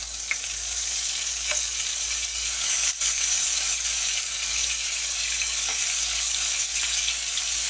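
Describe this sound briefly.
Battered oyster mushroom tempura pieces sizzling as they fry in a pan of hot oil.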